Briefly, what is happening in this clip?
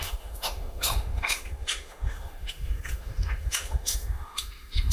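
Close-up chewing and eating by hand: wet mouth clicks and smacks, irregular and frequent, as chicken curry and rice are chewed.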